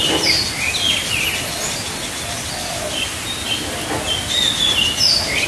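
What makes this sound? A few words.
rain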